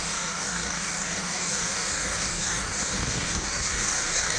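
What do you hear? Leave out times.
Mercedes 2.7-litre five-cylinder turbo diesel engine idling steadily with the bonnet open, heard up close in the engine bay.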